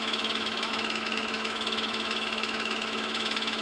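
Film projector running: a steady motor hum under a fast, even clatter from the film mechanism.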